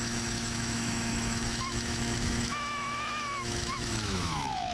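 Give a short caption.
Electric motor and propeller of an Easystar 2 RC model plane, heard from a camera on board, running with a steady whine.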